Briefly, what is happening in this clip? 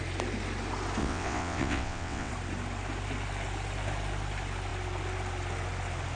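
Muddy river water rushing over rocks, over the steady low drone of a mini excavator's engine working in the stream bed.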